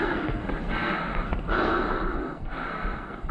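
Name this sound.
breathing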